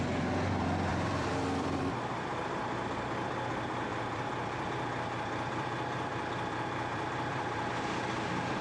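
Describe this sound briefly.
Detroit diesel engine of a Kenworth chip truck and trailer pulling hard under load.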